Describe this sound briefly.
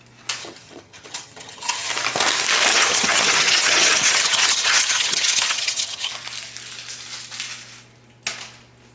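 Phone book pages being crumpled into balls by hand: three long bouts of loud paper crinkling, with a few sharp taps in the quieter gaps between them.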